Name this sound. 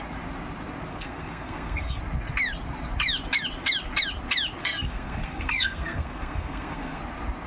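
parakeet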